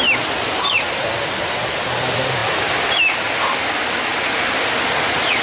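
Steady rain falling, an even hiss, with four short high chirps that fall in pitch, from a bird.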